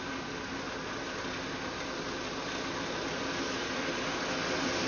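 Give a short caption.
Eurocopter EC135 helicopter's twin turbine engines starting up.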